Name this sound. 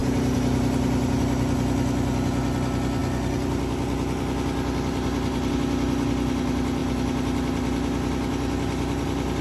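pump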